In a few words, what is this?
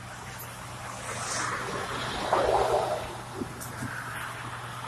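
wind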